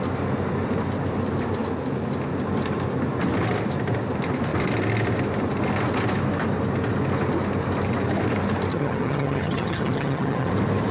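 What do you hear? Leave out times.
An RV's engine and road noise as it drives, a steady hum with scattered rattles and clinks.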